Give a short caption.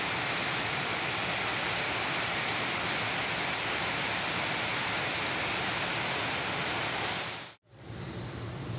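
Heavy rain pouring down, a loud steady hiss.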